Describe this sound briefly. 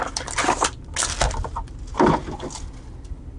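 2020 Bowman Chrome foil trading-card packs crinkling and clicking as a stack of them is pulled from the hobby box and handled.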